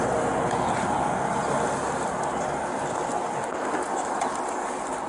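Steady noise of highway traffic and wind picked up by a body-worn camera, slowly fading, with a couple of short clicks in the second half.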